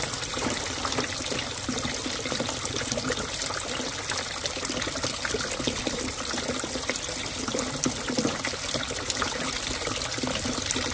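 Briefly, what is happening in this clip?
Steady running, trickling water.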